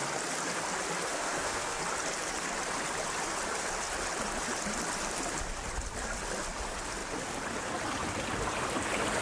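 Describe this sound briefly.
Running river water, a steady rushing over a shallow stretch.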